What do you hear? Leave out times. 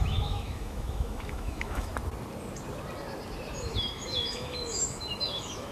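Small songbirds calling in woodland: many short, high chirps and quick trills.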